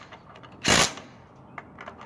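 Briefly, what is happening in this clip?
Cordless impact driver hammering in four bursts.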